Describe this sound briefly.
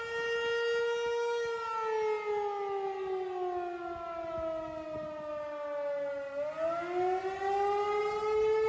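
Federal Signal 508 outdoor warning siren sounding the attack tone in a scheduled test.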